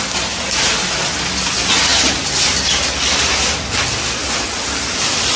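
Plastic rain ponchos rustling and crinkling as they are pulled on and adjusted, a steady run of irregular rustles.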